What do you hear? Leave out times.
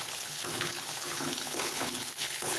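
Baby corn and capsicum stir-frying in a kadai: a steady sizzle, broken by repeated scrapes and taps of a perforated steel ladle against the pan as it is stirred.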